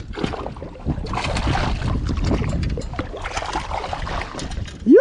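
Water splashing and wind against the boat, with knocks and clatter as a hooked Atlantic bonito is landed over the rail by hand. Near the end comes one short whooping voice that rises and falls in pitch.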